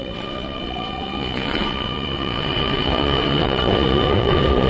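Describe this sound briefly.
Semboku Rapid Railway electric train pulling out of the platform, its traction motor whine rising steadily in pitch as it accelerates, with wheel rumble growing louder.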